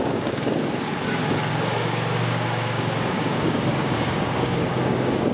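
An engine running steadily, with wind noise on the microphone.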